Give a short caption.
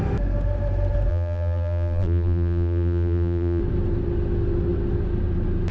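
Kubota tractor's diesel engine running steadily while towing a trailer, its even note shifting in pitch a few times.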